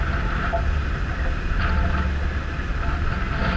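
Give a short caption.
Wind buffeting a GoPro fixed to a steel beam hanging from a crane.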